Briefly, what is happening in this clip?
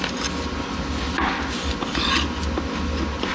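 Scattered metal clinks and knocks, with rubbing, as an oily piston on its connecting rod is worked out of an Oliver 1600 tractor engine block and turned over in gloved hands.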